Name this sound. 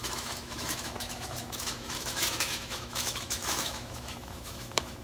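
shoes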